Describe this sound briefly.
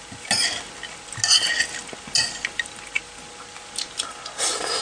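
Metal spoon scraping and clinking against a ceramic plate as crumbled hamburg steak is scooped and broken up: irregular taps and scrapes, a few louder clinks.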